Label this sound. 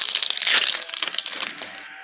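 card pack wrapper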